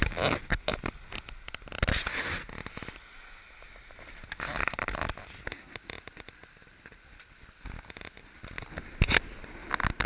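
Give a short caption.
Sailboat under way in choppy water: irregular rushes of wind on the microphone and water splashing along the hull, with scattered knocks and scrapes.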